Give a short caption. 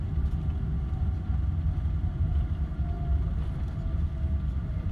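Steady low rumble in the passenger cabin of a Boeing 777-300 rolling along the ground after landing, the airliner's engine and rolling noise heard from a window seat.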